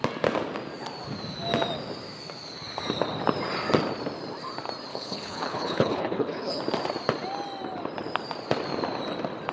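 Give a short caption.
Fireworks and firecrackers going off on all sides: a dense run of sharp bangs and crackles.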